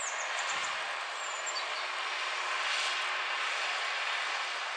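John Deere 6230 tractor's four-cylinder diesel engine running steadily under load as it pulls a reversible plough through the soil, heard as an even mechanical noise from a distance.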